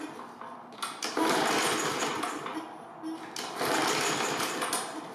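Briggs & Stratton single-cylinder lawnmower engine cranked on its recoil pull-starter, twice, about one and a half seconds in and again near four seconds. It turns over without catching and does not start.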